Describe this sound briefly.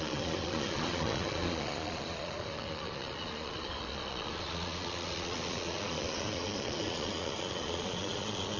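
Diesel engines of BEML BE1000 hydraulic excavators and a crawler bulldozer running steadily while digging and pushing iron ore fines.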